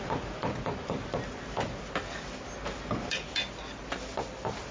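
Chinese cleaver chopping roast pork belly on a thick wooden chopping block: a run of sharp chops, some in quick succession, with short pauses between runs.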